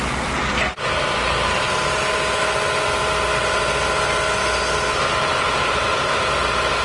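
Heavy machinery engines running steadily, first a John Deere backhoe working ballast. After a sudden break about a second in, a tracked rail-mounted excavator with a saw head runs with a steady whine of several held tones over its engine.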